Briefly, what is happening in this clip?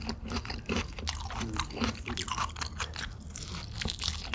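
Close-miked biting and chewing of crispy fried chicken.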